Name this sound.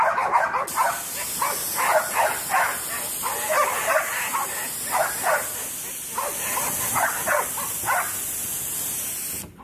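dog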